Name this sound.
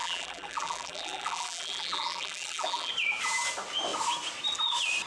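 bird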